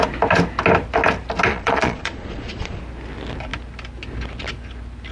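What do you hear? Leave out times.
Light metal clicks and taps from hands setting up a workpiece in a milling-machine vise.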